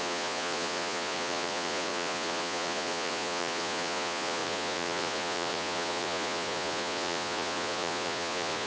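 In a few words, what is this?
stream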